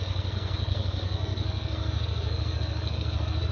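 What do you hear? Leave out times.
Low, steady rumble of an idling engine, pulsing quickly and evenly, with a steady high-pitched drone above it.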